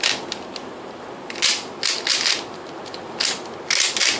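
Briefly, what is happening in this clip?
3x3 Rubik's cube being turned fast in a speedsolve: sharp plastic clacks of the layers snapping round, in quick runs broken by brief pauses.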